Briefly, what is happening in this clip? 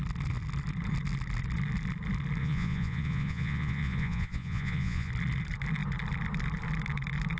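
Steady low rumble of wind and road vibration picked up by a bike-mounted GoPro HD camera in its housing while cycling along a road.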